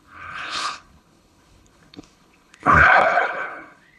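A man's breathing: a short breath drawn in, then a longer, louder sigh out about three seconds in.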